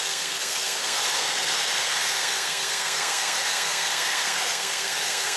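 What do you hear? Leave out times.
MIG welding arc laying a bead on a steel I-beam.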